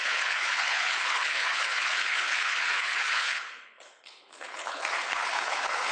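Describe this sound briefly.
A large audience applauding.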